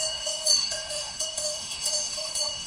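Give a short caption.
Bells clanking and ringing steadily, with many overlapping tones.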